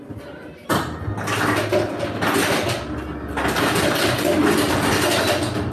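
Ice cubes clattering and rattling as more ice is gathered for a frozen drink. A sharp click sounds near the start, and the clatter begins suddenly about half a second in and runs for several seconds.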